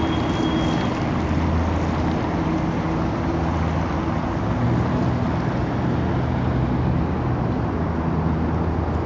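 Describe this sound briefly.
Steady low engine hum of an idling motor vehicle, with general street traffic noise.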